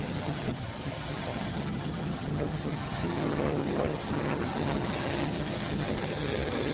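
Southern class 313 electric multiple unit pulling away and passing close by, a steady rumble of the train on the rails, with heavy wind noise on the microphone.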